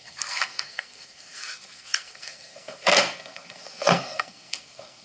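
A metal Lightning Adding Machine being handled and set back into its case: light rustles and clicks, then two sharp knocks about a second apart, about three and four seconds in.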